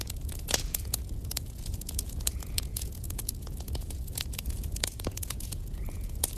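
Steady low rumble with sparse, irregular crackling clicks.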